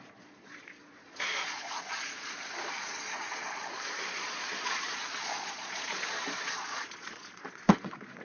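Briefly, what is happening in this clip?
Hose spray nozzle rinsing a freshly gutted sockeye salmon.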